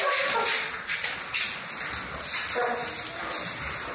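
Great Dane puppy whimpering in short, high cries, once at the start and again near three seconds in, over scuffling and rustling on the floor.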